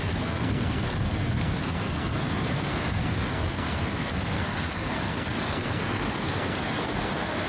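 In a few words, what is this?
thunderstorm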